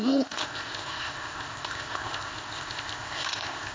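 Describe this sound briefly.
Puppies chewing and crunching on cooked iguana and chicken.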